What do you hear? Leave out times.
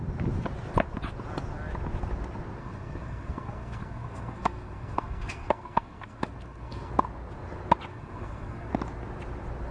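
Tennis balls struck by rackets in a fast volley exchange at the net.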